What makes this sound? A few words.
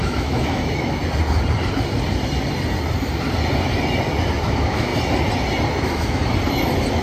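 freight train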